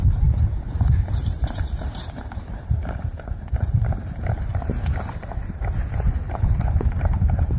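A thoroughbred horse's hoofbeats on grass as it is ridden past: a run of soft, uneven thuds.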